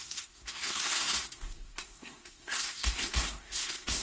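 Hands scraping together and pressing dough scraps on floured baking paper, the paper rustling and crinkling. A run of short soft taps and rustles comes in the last second and a half.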